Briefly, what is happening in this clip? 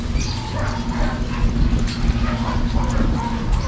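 Street ambience in a narrow alley: a steady low engine hum that fades out and comes back several times, with short voices and calls over it.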